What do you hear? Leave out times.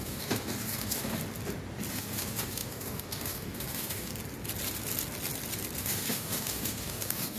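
Clear plastic flower sleeves crinkling and rustling under a gloved hand as packed flower bunches are shifted in a cardboard box, over a steady low rumble.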